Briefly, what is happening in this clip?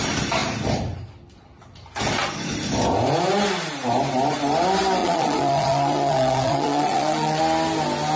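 Stihl MS 250 two-stroke chainsaw.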